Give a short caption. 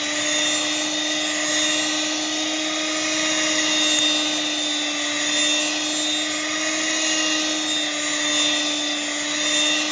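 Electric hand mixer running at one steady pitch, its beaters whipping sponge cake batter to beat out lumps of flour left after folding.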